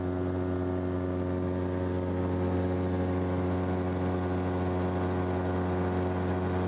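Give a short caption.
Titan Tornado light aircraft's engine and propeller droning steadily in cruise flight, heard from inside the cockpit.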